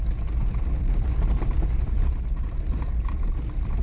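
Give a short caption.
Car driving over a rough, broken forest road, heard from inside the cabin: a steady low rumble of engine and tyres with irregular knocks and rattles from the bumps.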